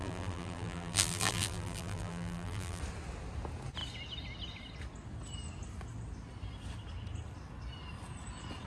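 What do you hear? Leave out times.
Outdoor ambience with a low steady rumble, changing abruptly at each cut between clips, and small birds chirping now and then.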